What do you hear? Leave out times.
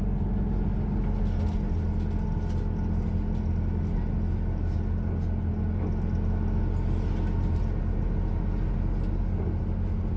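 Scania articulated city bus heard from inside while driving, its engine and drivetrain droning steadily.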